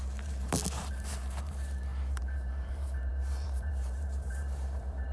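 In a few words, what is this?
engine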